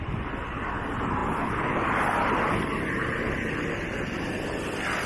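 Road traffic: vehicles driving by on the road, with one passing closer and swelling up then fading about one and a half to two and a half seconds in.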